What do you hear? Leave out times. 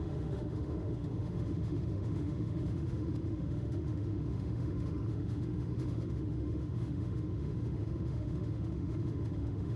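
Loud, steady roar of a Boeing 777's engines and airflow heard inside the passenger cabin, around landing.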